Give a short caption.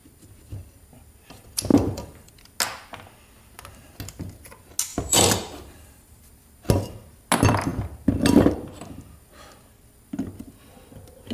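Hand tool striking metal scrap.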